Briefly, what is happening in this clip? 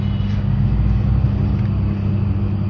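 A steady low machine hum, made of several level tones.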